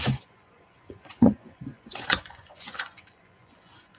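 Handling noise close to the microphone: a loud thump at the start as things are put down, then softer knocks, scuffs and rustles as she reaches and rummages for the next item.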